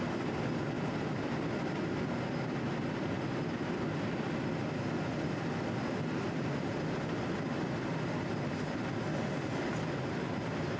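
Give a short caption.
Steady engine and airflow noise inside an aircraft cabin in flight, an even low drone with no change in level.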